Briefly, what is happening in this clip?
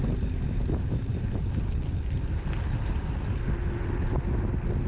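Wind rushing over an action camera's microphone on a mountain bike rolling along an asphalt road.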